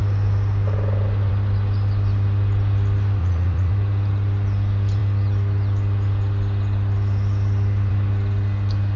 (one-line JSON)
{"title": "all the mornings of the ... - mar 12 2013 tue", "date": "2013-03-12 08:24:00", "latitude": "46.56", "longitude": "15.65", "altitude": "285", "timezone": "Europe/Ljubljana"}